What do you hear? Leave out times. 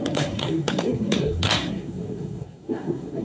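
Firecrackers going off.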